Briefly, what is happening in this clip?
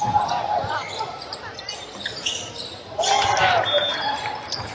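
Basketball being dribbled on a hardwood court.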